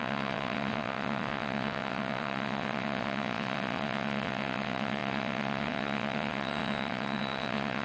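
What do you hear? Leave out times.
Heavy truck diesel engines running steadily with a constant droning hum.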